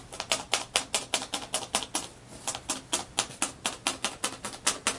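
Felting needle jabbing rapidly into wool roving to tack it down onto the felting paper: a fast, even run of sharp clicks, about eight strokes a second.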